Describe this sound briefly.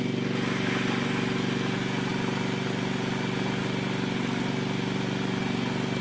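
Portable compressed-air foam system in operation: an engine running steadily under the rushing hiss of foam discharging from a handline nozzle.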